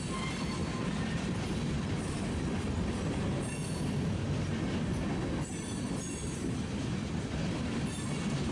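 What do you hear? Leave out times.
Freight train of tank cars rolling past close by: a loud, steady rumble and rattle of steel wheels on the rails, with brief high wheel squeals now and then.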